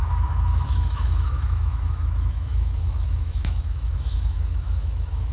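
Steady low rumble of wind buffeting the phone's microphone, with a single sharp click a little past the middle and a faint, steady, high insect drone joining about halfway through.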